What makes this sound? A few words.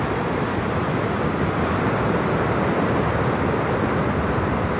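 ocean surf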